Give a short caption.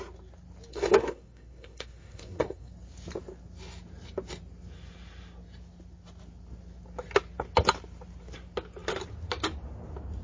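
Casting sand and clumps sliding and pattering out of a tipped metal pail onto a metal tray, with scattered clinks and knocks from the pail and its wire handle: the shake-out of a freshly poured lost foam casting.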